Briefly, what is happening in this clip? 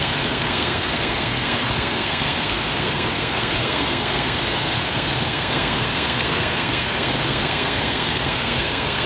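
Steady rushing of a small waterfall spilling over rocks, an even wash of water noise with no breaks.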